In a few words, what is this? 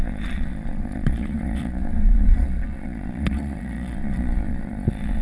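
boat motor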